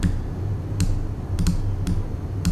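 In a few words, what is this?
mouse and keyboard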